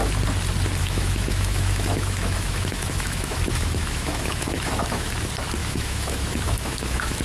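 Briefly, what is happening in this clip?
Steady rain falling on leaves and the ground: a continuous hiss scattered with many small drop ticks, a few louder single drips standing out.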